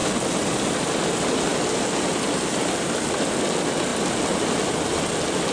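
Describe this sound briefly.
Heavy thunderstorm downpour: steady rain pouring onto pavement, an even rushing noise that keeps up without letting off.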